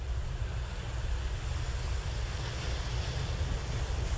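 Sea waves surging and washing over the rocks of a breakwater, under a heavy, steady rumble of wind buffeting the microphone.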